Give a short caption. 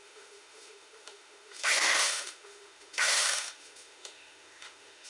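Domestic sewing machine stitching a seam in stop-start runs.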